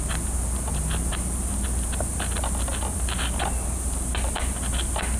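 Hobby knife cutting into a foam model-airplane wing: scattered small clicks and scratches, with a few sharper ticks toward the end.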